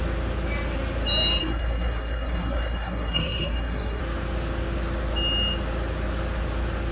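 Light-rail tram standing at a stop, heard from inside: its equipment hums steadily and low, with a short high beep repeating about every two seconds.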